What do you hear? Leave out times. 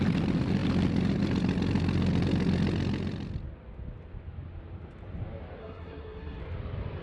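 Focke-Wulf Fw 190 A-8's radial engine running loud at high power on the runway. After a sudden cut.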